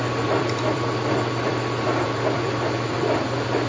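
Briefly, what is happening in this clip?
Metal lathe running steadily, its cutting tool facing the spinning 4DR5 cylinder head: a rough scraping of the cut over a constant motor hum.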